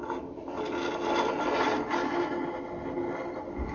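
Rubbing and scraping of a plastic model's parts against each other and the tabletop as a hand lifts and turns it, starting with a sharp knock.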